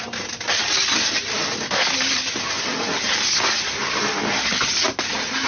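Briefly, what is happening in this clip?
Packing tape being pulled off a handheld tape dispenser and wound around a parcel wrapped in a plastic bag, with the plastic crinkling. It is loud and rasping.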